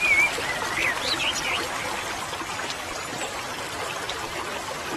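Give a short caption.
Shallow river flowing over a stony bed, a steady gentle rushing.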